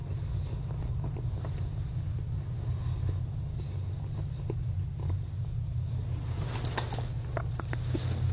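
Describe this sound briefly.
Close-up chewing and mouth sounds of a man eating toast.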